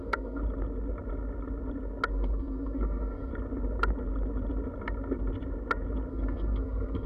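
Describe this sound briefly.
Bicycle rolling over brick paving, heard from a camera mounted on the bike: a steady rattling rumble with wind buffeting the microphone.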